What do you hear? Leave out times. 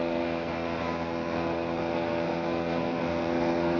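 2017 SSR SR125 pit bike's single-cylinder four-stroke 125cc engine running at high, steady revs under throttle, with a constant pitch.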